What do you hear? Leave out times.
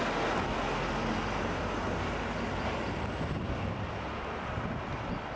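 Loaded double-deck car-carrier wagons of a freight train rolling past on the rails.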